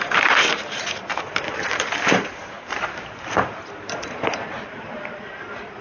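A scatter of sharp clicks and knocks, the strongest a little past two seconds in, then quiet room tone from about five seconds in.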